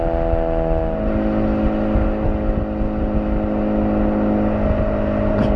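Modified exhaust of a Honda Civic FK2 Type R's turbocharged 2.0-litre four-cylinder under way at a steady cruise. The exhaust drone changes pitch about half a second in, then holds steady.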